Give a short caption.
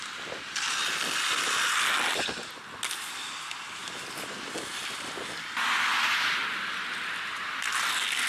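Aggressive inline skates grinding down a metal handrail.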